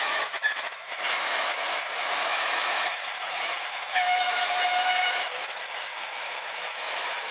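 International Harvester farm-stock tractor's diesel engine running loudly, with a thin high whine that cuts in and out and a brief lower tone near the middle.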